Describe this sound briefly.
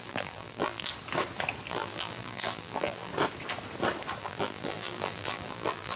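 Close-miked crunching and chewing of crisp deep-fried pakoras and fritters.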